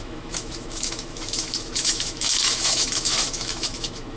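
Foil trading-card pack wrapper crinkling and rustling as it is handled and opened, with a dense flurry of crackling about halfway through.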